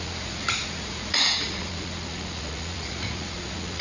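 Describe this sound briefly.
Five sharp clinks and knocks of kitchen utensils and containers being handled on a counter, each ringing briefly, over a steady low hum.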